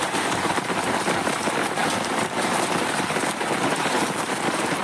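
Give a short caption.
Heavy rain pouring onto a concrete rooftop: a dense, steady patter dotted with sharp drops and splashes.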